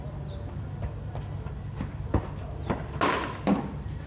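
Sharp knocks from a wooden cricket bat and ball on a hard tiled floor: two lighter ones past the halfway mark, then two louder ones close together near the end.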